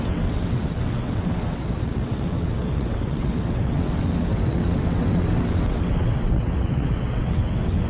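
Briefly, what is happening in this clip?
Whitewater of a creek running at high water: a loud, steady rush of water.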